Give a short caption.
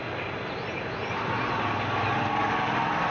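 Hot air gun blowing steadily while it warms a phone's glued display edge to soften the adhesive.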